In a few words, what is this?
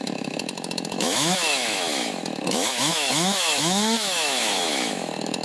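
chainsaw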